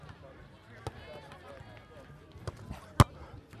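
Background voices on an outdoor court, with one loud, sharp smack of a hand striking a volleyball about three seconds in.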